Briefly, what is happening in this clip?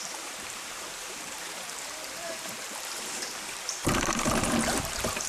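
River water rushing past a canoe's hull as it runs a shallow riffle.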